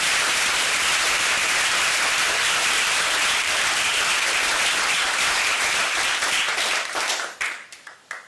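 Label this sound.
audience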